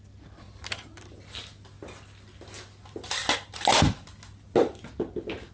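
Small handling clicks and rustles, then one loud sharp pop about three and a half seconds in, a Nerf blaster firing a foam dart, followed by a smaller knock about a second later.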